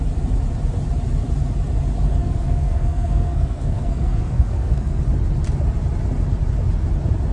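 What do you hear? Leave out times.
Steady low rumble of road and tyre noise heard inside the cabin of an electric Tesla Model Y at highway speed on a wet road.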